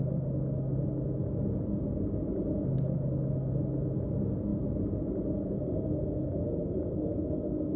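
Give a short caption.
Low, dense drone from the dance piece's score.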